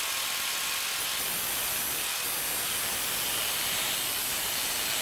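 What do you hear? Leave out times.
Grinder with a cutoff wheel cutting a glob of weld off a steel VW front spindle: the motor starts at full speed and the wheel bites into the metal with a loud, steady, high grinding that runs on without a break.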